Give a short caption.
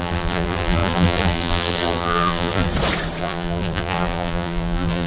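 Wind buffeting the microphone and choppy sea water slapping against a small fiberglass fishing boat's hull.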